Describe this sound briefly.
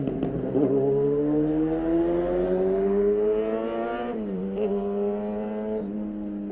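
Sport motorcycle (superbike) engine revved again and again, its pitch sweeping up and falling back, with short throttle blips between stretches of steady idle.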